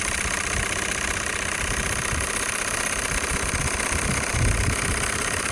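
Small Graham model steam engine running steadily in a model tugboat's open engine bay: a fast, even beat over a hiss of steam, with a few low thumps about two thirds of the way through.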